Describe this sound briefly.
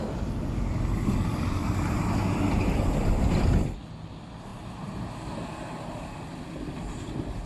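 Heavy diesel dump trucks hauling snow drive past on a city street, their engines and tyres running loud.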